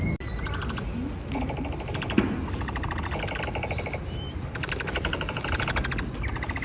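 Short bouts of rapid clicking chatter, each lasting about half a second to a second, with a few brief chirps between them, over a steady outdoor background.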